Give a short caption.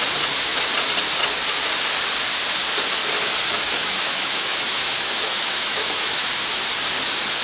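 Steady downpour of thunderstorm rain: an even hiss with occasional small ticks of drops.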